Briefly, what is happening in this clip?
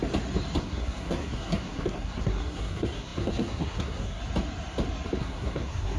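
Class 350 Desiro electric multiple unit running slowly through pointwork.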